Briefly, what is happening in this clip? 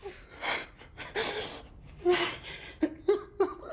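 A man breaking down sobbing: ragged, gasping breaths.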